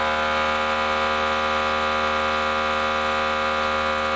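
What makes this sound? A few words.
vacuum sealer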